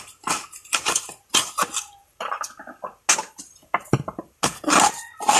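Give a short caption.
Coconut meat being pried out of the shell with a hand tool for copra, as repeated crunching strokes.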